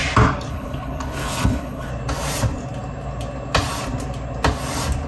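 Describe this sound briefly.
Chef's knife slicing an apple into thin slices on a wooden cutting board: a series of irregular short swishing strokes and soft taps of the blade on the board.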